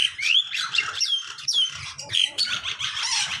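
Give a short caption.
A crowded mixed-species aviary of cage birds calling all at once: a continuous din of many short, overlapping calls.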